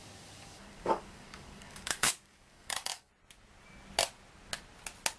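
Clear plastic tape dispenser being handled and a strip of sticky tape torn off on its cutter, with folded paper handled: a string of sharp clicks and snaps.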